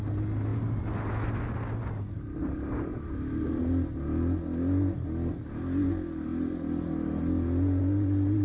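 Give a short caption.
Yamaha AG200 single-cylinder four-stroke trail bike engine running as it is ridden over a rough dirt trail, heard from the rider's seat, its note rising and falling with the throttle.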